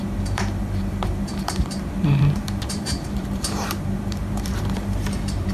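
Fingernails tapping and picking at the edge of a paperboard watch-band box while trying to open it: a few scattered light clicks and a brief scratchy scrape about three and a half seconds in, over a steady low hum.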